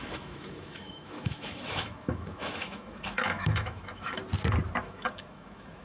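Handling noise of a phone camera being moved about and set down on a concrete ledge: a run of knocks, clicks and rubbing, with two loud knocks about halfway through and another just over a second later.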